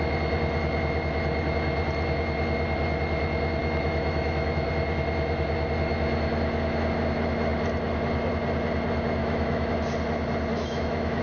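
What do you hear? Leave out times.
Diesel locomotive engine, an EMD SD70ACE, running with a steady hum.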